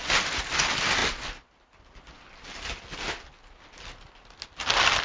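Clear plastic bag rustling and crinkling as it is pulled off an alloy motorcycle top box, in bursts: a long one at the start, a softer one in the middle and another near the end.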